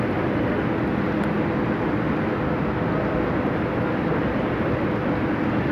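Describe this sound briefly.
Steady rain falling on wet paving, with the low hum of idling bus engines underneath.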